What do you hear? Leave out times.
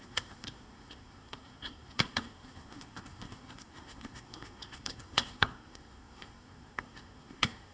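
Irregular small sharp clicks and ticks of a precision screwdriver turning screws in the back plates of a graphics card, with small taps as the card and tool are handled.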